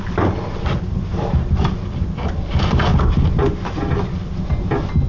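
Wet rawhide lacing being drawn through and pulled tight across the back of a frame drum, which tightens the drum skin. Irregular scraping and rubbing with short clicks and knocks, busiest about two and a half seconds in, over a steady low hum.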